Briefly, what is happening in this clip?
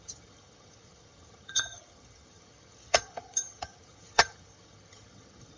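Metal spoon and fork clinking against a ceramic bowl while tossing a salad: about nine scattered, sharp clinks.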